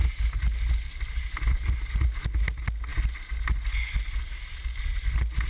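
Steady low rumble of wind buffeting a helmet-mounted GoPro and a dryland sled rig's wheels rolling over a rough trail, with frequent sharp knocks and rattles.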